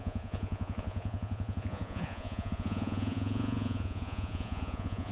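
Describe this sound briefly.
Dirt bike engine running at low speed on a rough trail.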